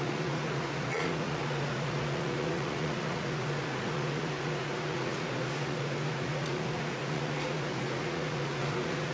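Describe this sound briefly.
Steady hum of an electric fan running.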